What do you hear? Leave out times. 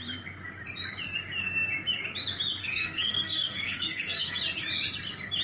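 A dense chorus of many birds chirping at once: short, high, rapid calls overlapping throughout, with a few lower calls mixed in now and then.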